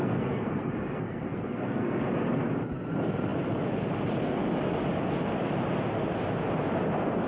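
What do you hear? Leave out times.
Rocket sled run on a test track.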